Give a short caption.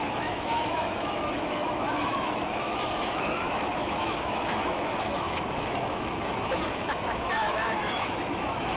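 Loud, steady din from a bumper-car ride, with voices of riders and onlookers mixed in.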